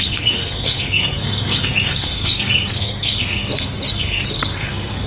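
A bird calling over and over: a short falling chirp repeated about two to three times a second, faint over a low steady background noise.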